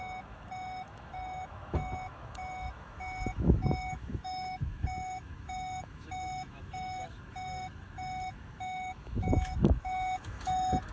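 Volkswagen Golf GTD's dashboard warning chime beeping steadily, a little under twice a second, and stopping shortly before the end. A few low thumps of handling sound alongside it.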